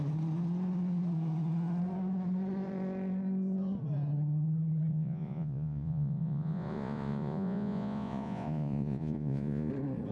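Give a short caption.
World Rally Car engines, turbocharged 2.0-litre four-cylinders, revving hard as the cars pass on a gravel stage, the pitch climbing and dropping with each gear change.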